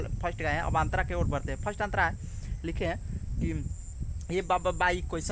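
A man talking, with a pause of about a second and a half midway, over a steady high-pitched drone of insects.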